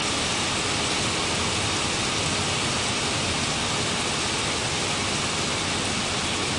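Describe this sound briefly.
Steady rain falling on a flooded court with standing water, an even hiss with no single drops or other events standing out.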